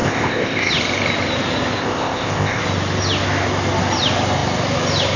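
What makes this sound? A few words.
bird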